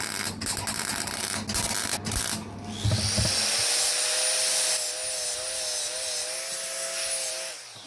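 Stick (arc) welding: the electrode arcs against a small steel part in short, loud crackling bursts for about three seconds, building up weld on the part. A steady hiss with a faint wavering buzz follows and fades near the end.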